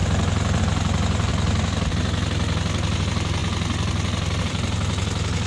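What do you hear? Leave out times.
The ProGARDEN Campo U14e mini tractor's 14 hp petrol engine running steadily at a constant speed, with a fast even mechanical rattle over a low hum.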